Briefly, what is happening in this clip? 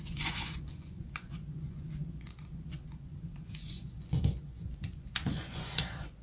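A sheet of paper being folded and creased by hand: short, irregular rustles and crinkles of the paper, with a handful of louder swishes among them. A faint, steady low hum runs underneath.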